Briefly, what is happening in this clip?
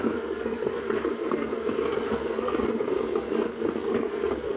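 Zenith STOL CH750 light aircraft's engine idling, its propeller turning slowly as the plane taxis. The running sound is steady throughout.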